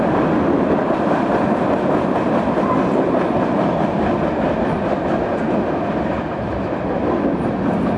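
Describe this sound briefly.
Freight cars of a long Canadian National mixed freight train rolling past, steel wheels rumbling and clacking on the rails.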